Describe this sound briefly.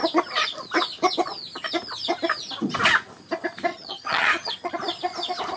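A flock of chickens clucking and calling as they peck at feed, a dense, continuous patter of short calls and pecks.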